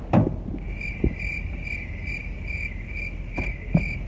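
A car's warning chime beeping steadily at a high pitch, about two and a half beeps a second, starting about a second in, as sounded when a door is open with the key in. A sharp knock comes just before it.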